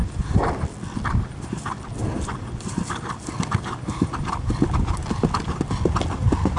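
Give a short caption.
Hoofbeats of a ridden Thoroughbred horse on dry grass turf, a quick rhythm of sharp strikes.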